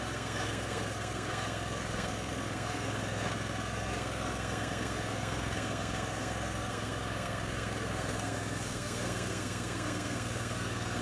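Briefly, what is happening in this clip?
Small gasoline engine of a homemade bandsaw mill running steadily under load while the saw head travels along a log, the band blade cutting a board.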